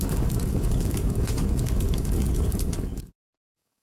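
Forest fire burning: a steady low roar with many sharp crackling pops, which cuts off suddenly about three seconds in.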